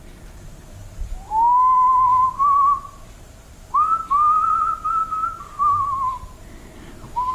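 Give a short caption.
A person whistling a tune in several wavering phrases with short breaks between them.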